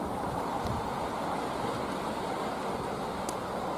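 Steady outdoor rushing noise, even throughout, with no clear single event: the ambience of a riverbank with a road close by.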